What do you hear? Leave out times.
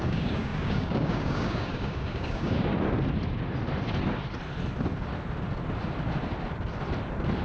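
Wind buffeting the microphone of a helmet-mounted camera as the rider moves at speed on a Xiaomi Mijia Pro electric scooter.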